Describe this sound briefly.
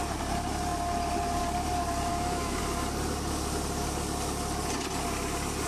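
Tractor engine running steadily while driving a Maschio Virat rotavator (PTO-driven rotary tiller) through dry soil and stubble. A steady high whine runs through the constant mechanical noise.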